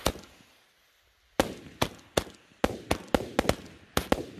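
Jorge JW25 Cudak firework firing: one sharp bang, then after a second's pause a string of sharp bangs at roughly two to four a second, each trailing off briefly.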